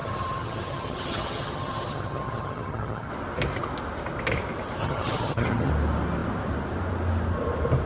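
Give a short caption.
Kitchen faucet running a steady stream of water into a plastic salad spinner bowl of greens as it fills.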